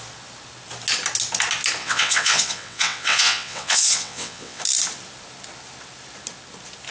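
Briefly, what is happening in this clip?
Hand socket ratchet clicking in quick runs as it tightens the thermostat housing nuts.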